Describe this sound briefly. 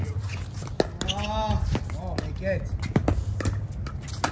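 Pickleball paddles striking a plastic pickleball in a doubles rally: sharp, irregular pops, with players' voices calling in between.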